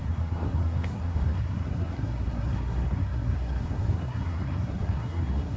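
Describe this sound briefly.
Mercedes-Benz OH 1526 bus under way: a steady low engine and road rumble.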